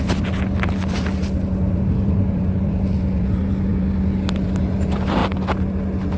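A vehicle engine idling with a steady low hum, with a few light knocks and rustles from the phone being handled close to the microphone.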